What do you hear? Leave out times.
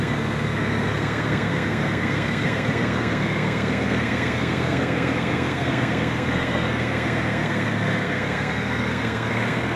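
Sonalika DI-50 RX tractor's diesel engine running steadily while driving, heard close up from the driver's seat.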